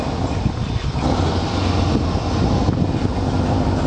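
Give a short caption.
Chevrolet Suburban 2500's engine running with a steady low hum as the truck rolls slowly forward.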